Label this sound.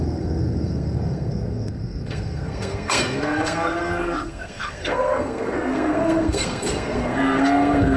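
cow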